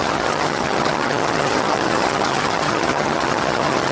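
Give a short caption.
Steady rain falling on a canvas tent, heard from inside, with a constant dense patter and scattered single drops.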